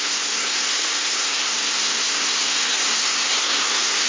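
Perch and walleye fillets sizzling in hot butter in a frying pan, a steady frying hiss.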